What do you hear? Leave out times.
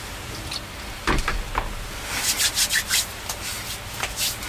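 Handling noises in a small wooden room.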